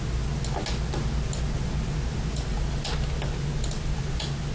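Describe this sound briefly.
Scattered clicks of a computer mouse and keyboard at irregular intervals, over a steady low hum.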